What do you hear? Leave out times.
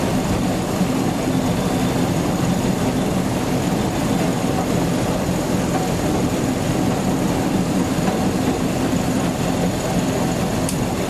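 Replica NZR Model T Ford railcar under way along the track, its engine running steadily as heard from inside the driver's cab.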